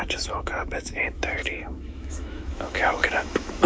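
People whispering to each other over a low steady hum, with a short loud bump just before the end.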